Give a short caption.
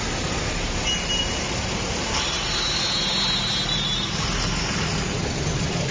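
Heavy truck engines running in street traffic: a steady low drone under constant road noise.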